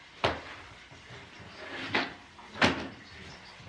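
Three sharp knocks, about half a second, two seconds and near three seconds in, as heavy objects are set down on a floor and rug.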